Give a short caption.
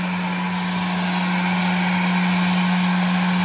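Electric juicer motor running while carrot chunks and orange wedges are pushed into it, crunching as they are shredded.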